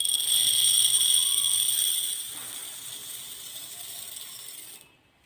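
Dry split pigeon peas (toor dal) poured into a ceramic bowl: a dense rattling patter of grains on glazed ceramic that starts suddenly, is loudest at first, then continues more quietly and stops about four and a half seconds in.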